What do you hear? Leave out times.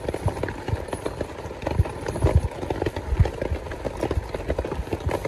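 Heavy rain drumming on a tent and the plastic tarpaulin stretched over it, heard from inside: a dense, irregular patter of drops that never lets up.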